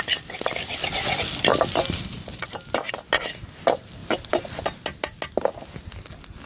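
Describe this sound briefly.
A metal ladle scraping and clinking against a steel frying pan as rice and egg are stir-fried, with the food sizzling under it. The clinks come in irregular clusters as the rice is tossed and pressed.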